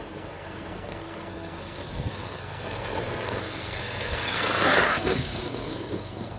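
HPI E-Firestorm electric RC truck with a 5700kv brushless motor speeding past. A high wavering motor whine over a rushing noise builds to a peak about four and a half seconds in, then fades as the truck goes by.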